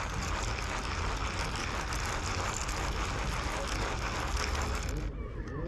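Spinning fishing reel being cranked, line winding in with a steady whirr, over wind rumble on the microphone. The whirr stops for a moment near the end.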